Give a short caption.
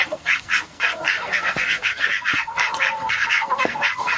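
Flock of chickens clucking and chattering.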